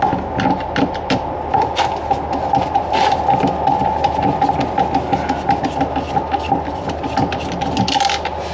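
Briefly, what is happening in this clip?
Light, rapid clicks and taps of a Torx screwdriver and small plastic parts as T10 screws are backed out of a steering angle sensor housing.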